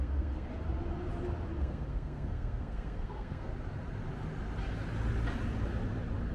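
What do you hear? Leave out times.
City street traffic noise with a steady low rumble.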